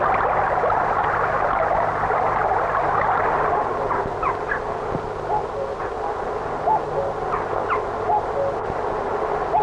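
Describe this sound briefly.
Rustling and crackling of brush and dry leaves as a dog pushes through undergrowth.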